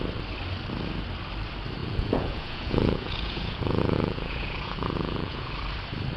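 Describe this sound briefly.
Lynx point Himalayan cat purring close up.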